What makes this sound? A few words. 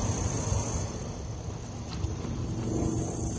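insect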